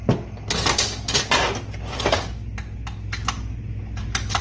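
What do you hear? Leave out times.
Irregular clicks and clinks of small hardware and tools being handled on a workbench.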